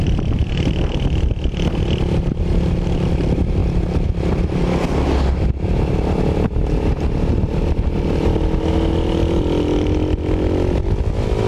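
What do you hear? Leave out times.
Loud, steady rumble of a vehicle travelling on the road, with frequent small knocks.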